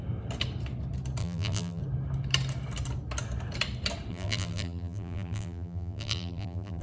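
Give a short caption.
New Barnett Kevlar friction discs and steel clutch plates being stacked onto the clutch hub of a Harley-Davidson Road Glide, giving many light, irregular metallic clicks and clinks. A few short breaths sound between them.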